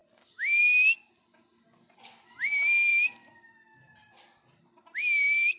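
Indian ringneck parakeet giving three loud calls, about two seconds apart. Each call sweeps quickly up in pitch and then holds for about half a second.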